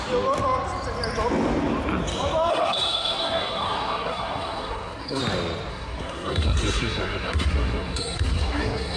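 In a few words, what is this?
basketball game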